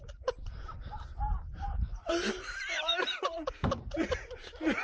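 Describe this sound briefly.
People laughing hard in long runs of short, pulsing bursts.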